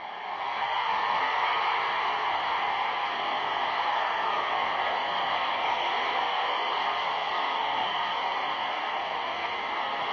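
A steady rushing noise with no distinct shouts, cheers or strikes in it, growing louder about a second in and then holding even.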